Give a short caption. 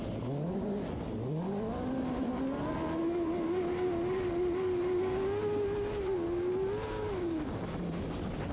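Suzuki GSX-R600 inline-four motorcycle engine in a crosskart, revving high as the kart is driven hard, its note holding, dipping and sweeping up again and again.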